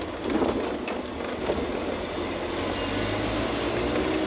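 Cab of a moving 1997 Ford Ranger: steady drivetrain and road hum from the freshly rebuilt rear end, with a faint whine coming in over the second half. The owner says such a whine can come from the ring and pinion gears not meshing perfectly.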